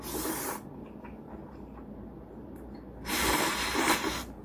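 Thick, chewy noodles slurped up loudly twice: a short slurp just after the start, then a longer slurp of about a second past the three-second mark.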